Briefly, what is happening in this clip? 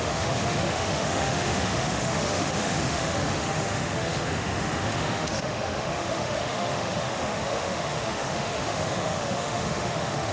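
Ocean surf: a steady rushing noise of large waves breaking, with abrupt shifts in the noise where the footage is cut.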